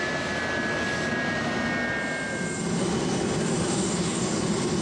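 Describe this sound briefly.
Boeing 747-400D jet engines running at taxi power, with a whine that falls in pitch.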